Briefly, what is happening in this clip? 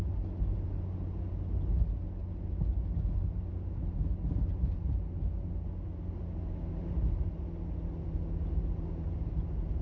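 A 4x4 on the move: a steady low rumble of engine and road noise.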